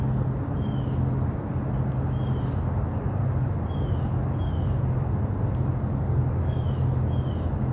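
A steady low hum, with a small bird giving about six short, high, falling chirps over it.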